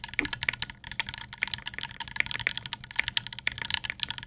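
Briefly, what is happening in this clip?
Typing on a custom 60% mechanical keyboard with lubed Gateron Brown tactile switches, GMK Carbon keycaps and an aluminium plate in a silicone-gasket (burger) mounted Keygem 5 Degree case with EVA foam inside. A few single keypresses.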